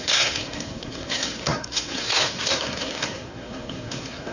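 Yu-Gi-Oh booster-pack foil wrappers and cards being handled: several short crinkling, rustling bursts, the loudest a little past two seconds in.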